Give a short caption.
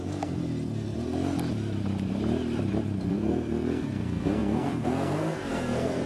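Quad bike (ATV) engine revving hard as it climbs a rutted dirt track.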